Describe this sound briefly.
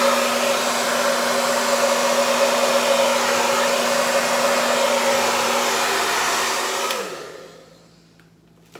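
Large hair dryer running on the cool-air setting at medium fan speed: a steady motor hum with rushing air.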